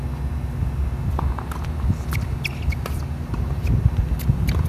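Wind buffeting the phone's microphone, a steady low rumble, with faint scattered ticks and taps from play on the hard tennis court.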